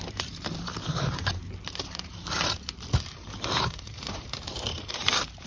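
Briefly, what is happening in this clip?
Scattered scrapes, crackles and clicks of tools working a glowing crucible of molten metal: a wire skimmer stirring the melt and pliers gripping the crucible rim.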